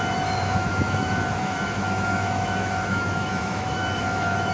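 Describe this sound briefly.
Level-crossing warning signal ringing steadily with the barriers down.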